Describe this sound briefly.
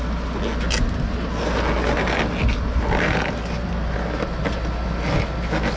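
Plastic protective sleeve being handled and twisted into place over refrigerant line-set insulation: intermittent soft scraping and rustling, with a few small clicks, over a steady low hum.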